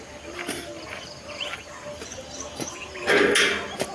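A welded steel mesh grill panel rattling and scraping for about half a second as it is handled off an auto-rickshaw roof, about three seconds in, ending in a sharp click. A few faint bird chirps come earlier.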